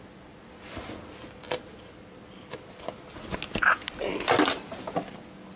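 A cat grabbing and clawing at a hand that was stroking it: a short scuffle of rustling fur and carpet with a cluster of sharp, loud noises about three and a half to four and a half seconds in.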